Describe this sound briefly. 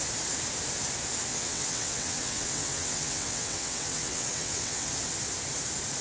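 A loud, steady hiss of even noise, strongest in the highest pitches, with no distinct calls standing out.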